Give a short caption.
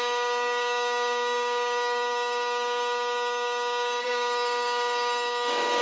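Ringtech RTL-4000 CNC lathe with a rotating live tool cutting a part under flood coolant.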